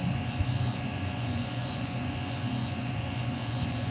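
Haas TL-1 CNC lathe powered up with its axis feeding slowly: a faint steady whine with a short high chirp about once a second.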